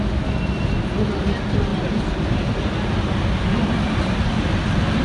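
Steady low rumble inside a Concarril NS-88 rubber-tyred metro car running along the line, with passengers' voices under it.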